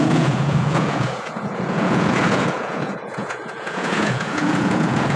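Motor vehicle engine noise from passing traffic, swelling up twice and then holding steadier before fading away.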